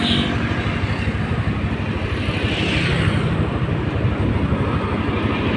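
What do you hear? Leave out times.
Diesel engine of an American conventional truck running under load on the road, mixed with road and wind noise.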